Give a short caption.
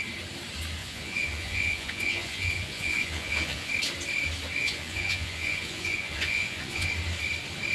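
Outdoor ambience.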